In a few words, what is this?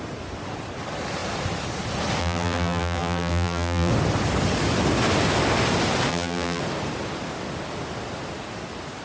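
ocean waves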